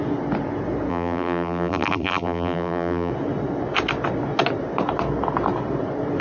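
Scattered light clicks and clacks of mounting brackets and hardware being handled and fitted, irregular and in small clusters, over a faint steady low hum.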